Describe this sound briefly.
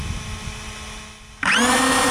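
Low rumbling noise.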